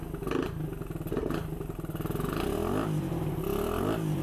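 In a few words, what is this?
motorcycle engine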